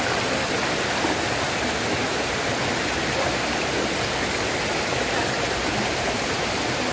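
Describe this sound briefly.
Steady rush of stream water flowing among boulders.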